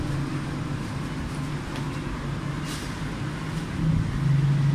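Steady low engine hum, growing louder for about a second near the end, with a few faint taps.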